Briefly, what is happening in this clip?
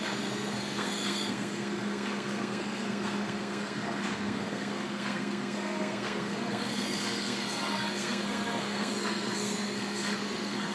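Tool-and-cutter grinder running with a steady motor hum while a carbide router bit is ground against the spinning wheel.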